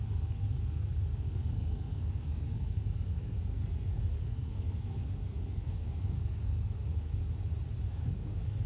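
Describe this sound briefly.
VIA Rail passenger car rolling along the track, heard from inside the car as a steady low rumble. A faint high whine rises and falls above it now and then.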